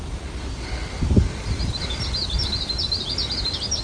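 A small songbird singing a fast run of short, high chirping notes that starts about one and a half seconds in, over a steady low rumble with one dull thump about a second in.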